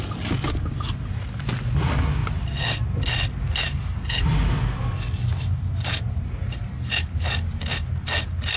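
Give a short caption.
Metal jointing iron scraping and rubbing along fresh mortar joints between stone coping slabs, a long run of short strokes as the pointing is struck and finished.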